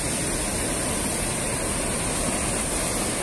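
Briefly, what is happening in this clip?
Water pouring over a concrete river weir below a sluice gate.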